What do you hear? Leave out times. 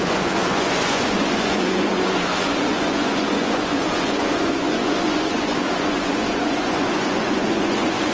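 Outboard-powered centre-console boat running at speed through the inlet: a steady rush of water and wind.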